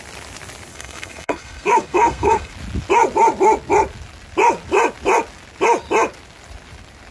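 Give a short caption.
Steady rain patter.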